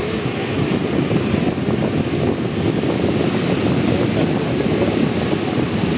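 Steady low rushing noise of wind buffeting the microphone, with the rumble of a moving vehicle under it.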